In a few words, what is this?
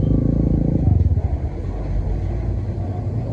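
motor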